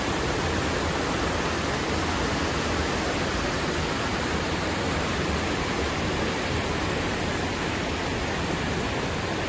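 Mountain stream rushing over small stepped cascades: a steady, unbroken rush of water.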